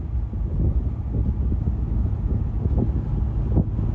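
Steady low road and wind rumble of a car cruising at motorway speed, with wind buffeting the microphone.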